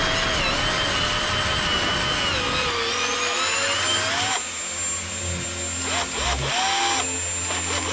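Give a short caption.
A corded handheld power tool's motor whining, its pitch sagging and rising as it works.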